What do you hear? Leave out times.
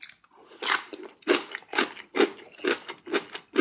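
Close-miked eating: rapid wet chewing and mouth smacking in quick runs of clicks, broken by a few short pauses.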